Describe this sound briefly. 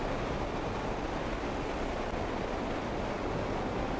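Hero Xpulse 200 4V single-cylinder motorcycle at highway speed, its engine under heavy wind rushing over the microphone.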